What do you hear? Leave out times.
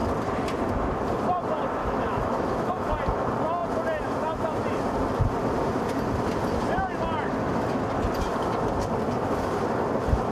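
Strong storm wind rushing over the microphone, a loud, steady noise.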